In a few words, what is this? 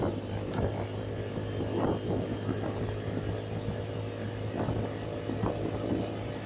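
motorcycle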